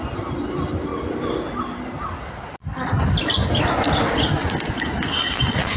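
Small birds chirping over a quiet background. After that, a Class 395 Javelin high-speed electric train runs into the station, its rail and running noise growing louder toward the end, with a high thin squeal coming in near the end.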